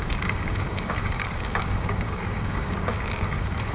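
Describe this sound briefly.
Steady low rumble of wind on the microphone.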